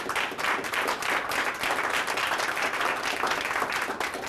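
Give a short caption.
Audience applauding.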